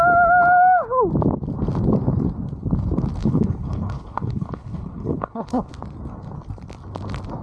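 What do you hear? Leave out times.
Skis turning through deep powder snow: a muffled rush with irregular knocks and wind buffeting the microphone.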